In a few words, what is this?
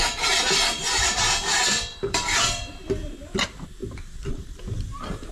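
stirring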